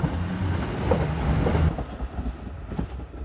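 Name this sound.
diesel train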